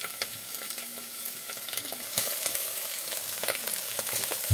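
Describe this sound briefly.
Chopped onion and spices frying in hot oil in a metal pot, sizzling, while a metal spoon stirs and clicks against the pot.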